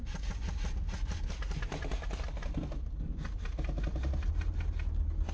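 Military four-by-four's engine running as it drives over a rough dirt field, a steady low rumble with a rapid, irregular rattle of clicks over it.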